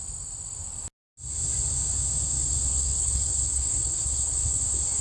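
Prairie insects trilling steadily in a high, continuous buzz. The sound cuts out completely for a moment about a second in, then returns slightly louder with a low rumble under it.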